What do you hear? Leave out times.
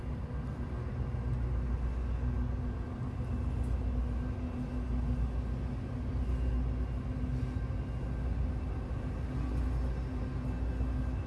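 Genesee & Wyoming XRN class diesel-electric freight locomotives approaching and passing.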